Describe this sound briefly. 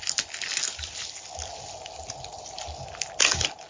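Glossy slime being stretched, pressed and kneaded by hand, giving a string of sharp sticky clicks and pops.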